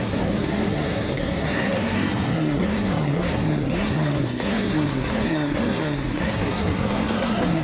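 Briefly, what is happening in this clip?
125 cc pit bike single-cylinder four-stroke engine running on a bench test, loud throughout.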